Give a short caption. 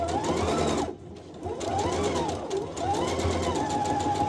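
Alfa electric sewing machine stitching a seam in several runs: the motor whine rises and falls with speed as it starts and stops.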